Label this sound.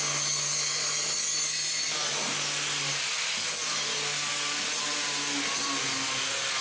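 chop saw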